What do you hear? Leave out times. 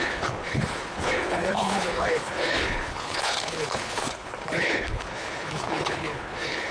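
Running footsteps on rocks and dry leaves, with a rapid rattling and knocking from the jostled gear and hard breathing from the runner.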